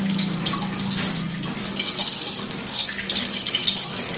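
Hot cooking oil in a steel wok sizzling and crackling, over a steady rushing hiss. A low hum is heard over the first second or so.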